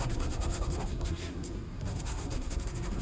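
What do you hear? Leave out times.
Pencil scratching on paper while sketching lines, with a few brief pauses between strokes.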